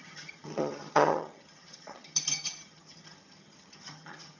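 Metal hand tools knocking and clinking as they are picked up and handled: two heavier knocks about a second in, then a short jingling metal rattle.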